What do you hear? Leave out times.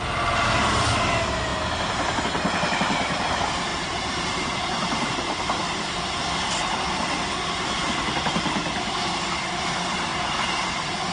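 Class 66 diesel locomotive.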